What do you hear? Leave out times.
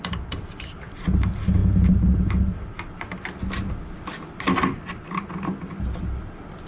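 Irregular small metal clicks and taps of a screwdriver and loose parts being worked in an old Craftsman chainsaw's carburetor compartment.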